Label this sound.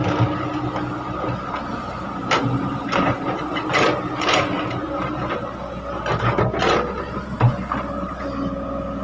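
excavator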